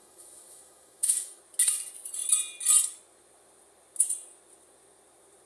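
A series of short, sharp clinks and scrapes: one about a second in, a quick cluster from one and a half to two and a half seconds in, and one more about four seconds in.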